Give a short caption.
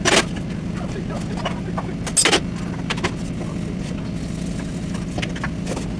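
Chapati-making sounds: scattered sharp knocks, slaps and metal clinks from a wooden rolling pin on a steel rolling plate, hands patting the flatbread and a pan on a gas stove, over a steady low hum.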